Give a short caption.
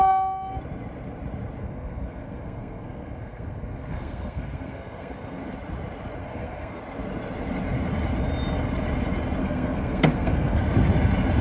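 British Rail Class 47 diesel locomotive, with its Sulzer twin-bank V12 engine.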